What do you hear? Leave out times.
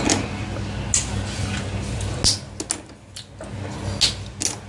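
Slate pencils clicking and clattering against one another as a hand picks through a cardboard box full of them: scattered single light clicks.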